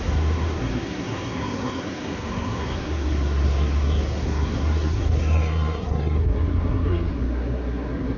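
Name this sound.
CNC lathe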